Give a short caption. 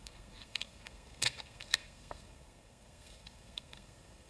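Small metal and antler parts of a miniature pocket knife clicking and tapping faintly as they are handled and fitted together.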